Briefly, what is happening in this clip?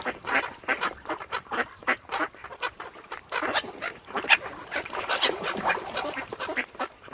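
A flock of mallard ducks quacking and calling over one another without a break, with honking calls among them.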